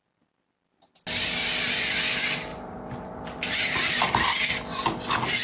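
VEX IQ clawbot's small electric drive and arm motors whirring in bursts as the robot runs a preset routine. There is one run of about a second and a half, a short lull, then several shorter runs close together.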